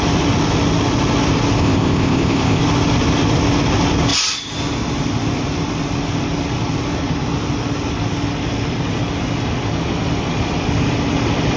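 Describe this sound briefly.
Fire engine's diesel engine and PTO-driven fire pump running loud at pumping pressure.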